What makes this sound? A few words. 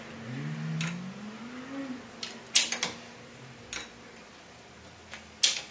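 clicks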